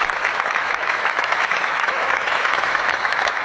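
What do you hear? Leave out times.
Audience applauding steadily, the clapping of many hands.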